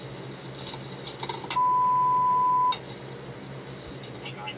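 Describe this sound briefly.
Two steady censor bleeps blanking out profanity in body-camera audio.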